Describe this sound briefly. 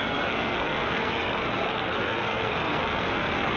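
Motor and propeller of a Multiplex Xeno electric RC flying wing in flight, heard through the onboard camera's microphone under heavy wind rush. A faint whine sits under the noise and sinks slowly in pitch.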